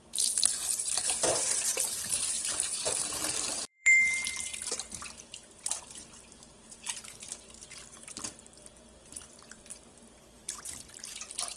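Kitchen tap running hard into a stainless-steel bowl holding a raw octopus in a sink for about three and a half seconds. After a cut comes a short ringing tone, then softer splashing, clinks and knocks as the octopus is rinsed and handled in the water.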